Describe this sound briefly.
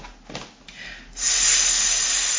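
A woman's voice holding a long hissing 'sss'.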